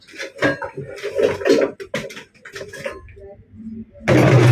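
Metal cooking pots and utensils clattering and knocking as they are lifted and moved about, a quick run of short knocks over the first three seconds. A man's voice cuts in loudly near the end.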